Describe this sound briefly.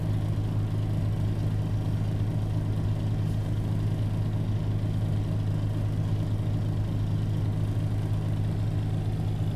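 Isuzu Erga Mio city bus's four-cylinder diesel engine idling steadily with the bus at a standstill, heard from inside the cabin.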